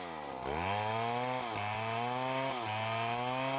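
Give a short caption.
Large STIHL chainsaw ripping a log lengthwise under load.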